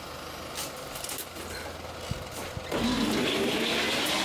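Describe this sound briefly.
Sawmill circular-saw machinery running with a low hum.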